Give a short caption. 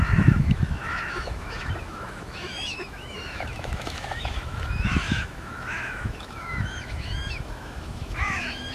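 Mute swan cygnets peeping: a continuous stream of thin, high chirping calls from the brood.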